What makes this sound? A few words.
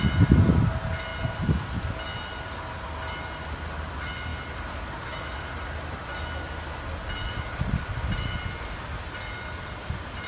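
crossing bell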